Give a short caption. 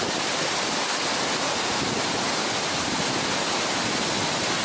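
Uchan-Su mountain waterfall in full spring flow, water falling and cascading over rocks: a steady, even rush.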